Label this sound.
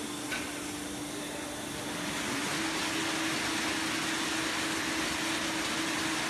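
saddle stitcher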